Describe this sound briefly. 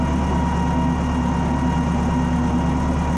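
Wind buffeting the microphone.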